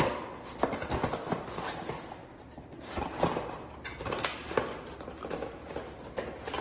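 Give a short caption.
Cardboard packaging being handled: irregular light taps, knocks and scrapes as a small boxed infusion set is turned over and its flap opened.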